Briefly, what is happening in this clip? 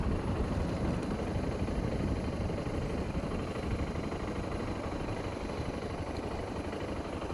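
Motorcycle engine running as the bike moves off and rides along at road speed, under steady wind rush on the bike-mounted camera's microphone.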